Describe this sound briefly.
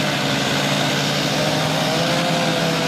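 Several chainsaws running at once, a steady drone with engine pitches wavering up and down.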